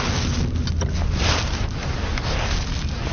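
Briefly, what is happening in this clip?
Wind buffeting the microphone in uneven gusts over a low steady rumble.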